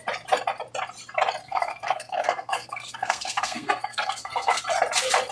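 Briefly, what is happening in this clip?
Flock of pigeons pecking feed off a wire-mesh cage floor: a rapid, irregular clatter of beak taps.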